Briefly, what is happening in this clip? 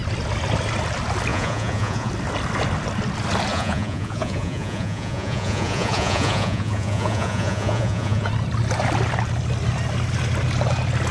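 Shallow beach swash.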